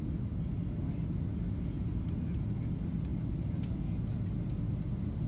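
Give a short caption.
Steady low rumble of an airliner's engines and airflow heard from inside the passenger cabin on approach for landing.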